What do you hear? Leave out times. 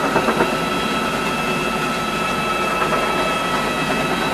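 RotoVac rotary carpet extraction tool running over carpet: its spinning heads scrub the pile while the vacuum line sucks through them, a steady rushing noise with a high whine. A few brief swells come as the tool is pushed across the carpet.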